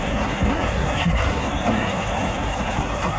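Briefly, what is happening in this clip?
Diesel truck engine running steadily to drive a truck-mounted knuckle-boom log loader.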